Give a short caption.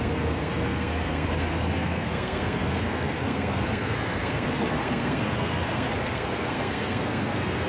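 Steady outdoor background noise on a phone microphone.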